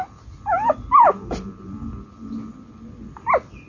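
Newborn dachshund puppy squeaking: a handful of short, high squeaks, each dropping in pitch, the loudest about a second in.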